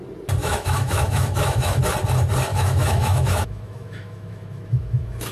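Small hand hacksaw cutting an aluminium strip: a run of quick, even back-and-forth strokes for about three seconds, which then stop. A brief few strokes follow near the end.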